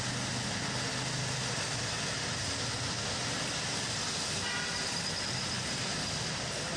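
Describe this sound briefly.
Steady outdoor city background noise: a low motor rumble under an even hiss.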